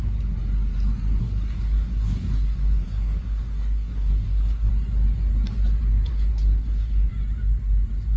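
A low, unsteady rumble that rises and falls throughout.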